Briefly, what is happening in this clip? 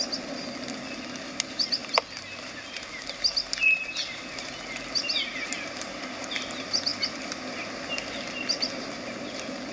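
Small birds chirping again and again over a steady low hum, with a few faint scratches and clicks of a paintbrush working acrylic paint on canvas.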